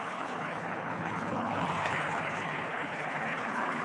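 Steady rush of turbulent, swirling stream water, with a low steady rumble beneath it.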